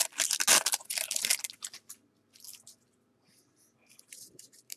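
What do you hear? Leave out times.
Foil wrapper of a 1997 Topps baseball card pack crinkling and tearing as it is pulled open by hand. There are two long spells of loud crinkling.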